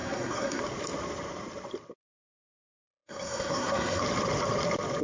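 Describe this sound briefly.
A scuba diver breathing through a regulator underwater: a hissing inhale alternates with louder, bubbly exhalations.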